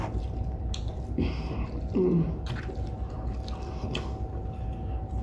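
Close-miked chewing of a mouthful of teriyaki chicken and noodles: soft wet mouth clicks and smacks. About two seconds in comes a short hummed "mm" that falls in pitch, the loudest sound.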